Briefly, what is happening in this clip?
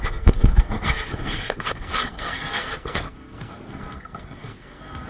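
Close-up handling noise from a camera worn by a person in a protective suit.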